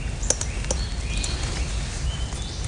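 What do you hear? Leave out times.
A bird calling repeatedly.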